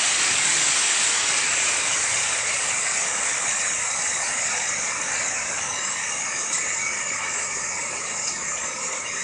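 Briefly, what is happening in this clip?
Heavy rain pouring down steadily, a dense even hiss that slowly gets a little quieter.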